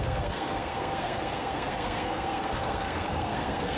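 Riding noise from a road bike on asphalt, picked up by an action camera mounted on the bike: a steady rush of wind on the microphone mixed with the hum of its René Herse 28 mm tyres on the road.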